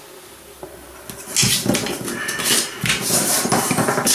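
A 15 cm square of origami paper being folded in half and creased flat by hand: soft rustling and sliding of paper that starts about one and a half seconds in, after a near-silent start.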